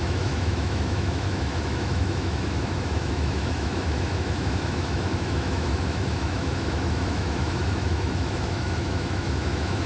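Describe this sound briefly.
Alsthom diesel-electric locomotive No. 4130 idling at a standstill, a steady low drone that does not change.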